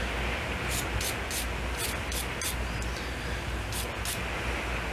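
Short scrubbing strokes on small Zexel injection-pump parts whose fuel gum has been softened by a gasoline soak: a quick run of strokes in the first three seconds and two more about four seconds in, over a steady low hum.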